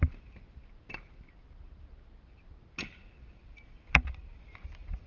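Freestyle stunt scooter deck and wheels clacking against the skatepark ground, a handful of sharp knocks a second or so apart, with quiet between them.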